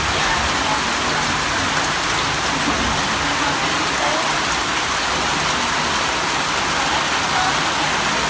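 Steady rain falling onto a puddle and wet ground, an even, unbroken wash of sound.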